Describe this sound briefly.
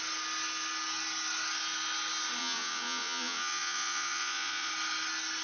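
Oscillating cast saw with a vacuum hose attached, running with a steady whine while it cuts through an arm cast.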